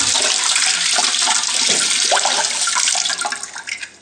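Water running from a kitchen tap into a steel sink as dishes are washed: a steady rush with a few faint clinks, dying away near the end.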